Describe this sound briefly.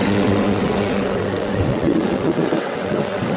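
Kubota DC70 combine harvester running.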